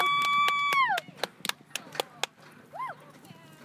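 A spectator cheering on a barrel-racing rider: a long, high held shout of "go", then several sharp clicks and a short second "go".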